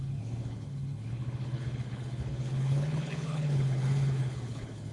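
Nissan Titan pickup's 5.6-litre V8 engine running as the truck drives through a shallow river. The sound starts suddenly about a third of half a second in. The engine note rises and gets louder around three and a half seconds in with more throttle, then eases and fades near the end.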